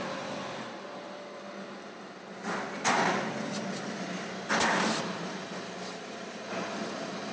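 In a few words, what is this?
car lift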